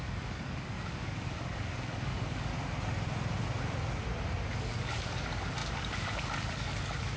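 Steady low rumble of wind buffeting the microphone, with a scatter of light clicks and small splashes in the second half as monkeys move about in shallow muddy water.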